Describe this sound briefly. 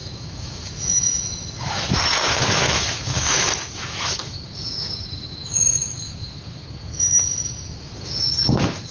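Forest ambience.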